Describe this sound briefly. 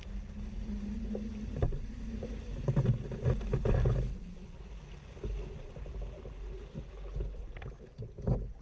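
Water rushing and splashing along the hulls of a Hobie Wave catamaran under sail, over a constant low rumble of wind on the boat-mounted camera's microphone, with occasional knocks.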